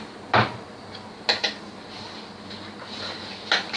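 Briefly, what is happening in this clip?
Kitchen items handled at an open wooden wall cabinet.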